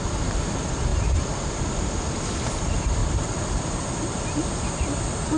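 Insects calling in a steady, high continuous tone over a low rumble, with a few faint short chirps late on.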